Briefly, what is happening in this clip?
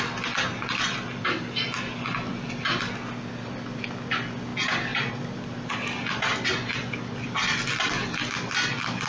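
Hand-sewing a hair weft onto a mesh weaving cap: irregular quick clicks and rustles in clusters as the needle and thread are pulled through and the hands brush the hair and cap.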